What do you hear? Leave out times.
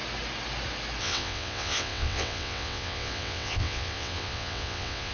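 Electric potter's wheel running with a steady low hum.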